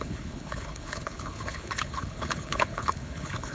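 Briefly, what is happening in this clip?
A spoon knocking and scraping against a metal mixing bowl as damper dough is stirred.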